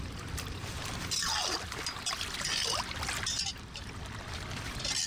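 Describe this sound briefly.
Floodwater pouring and gurgling through a drain opening under a concrete curb.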